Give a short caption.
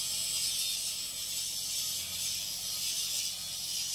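An engine runs steadily with a low hum.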